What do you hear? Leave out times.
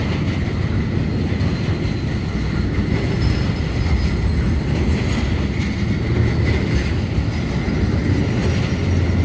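A freight train passes.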